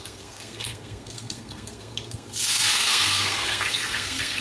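Water poured from a glass bowl into a hot kadai of oil and roasted cumin, chilli, ginger and garlic. It starts with a sudden loud hissing rush about two and a half seconds in that slowly dies down, after faint crackling of the frying tempering.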